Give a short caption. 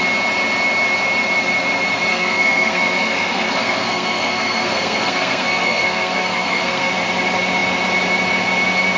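Countertop blender motor running steadily, puréeing chopped leafy greens and liquid into a smooth green juice.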